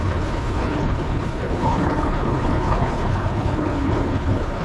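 Escalator running: a steady low rumble of its motor and moving steps, heard from a rider on it.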